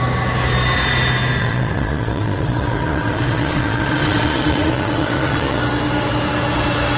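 Pratt & Whitney PW4158 turbofans on an Airbus A300B4-622R running at low power while the aircraft taxis, a steady jet whine with several held tones. A lower steady tone joins about two and a half seconds in.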